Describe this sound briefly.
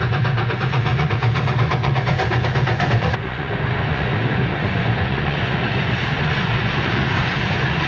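Steam locomotive and train running on rails.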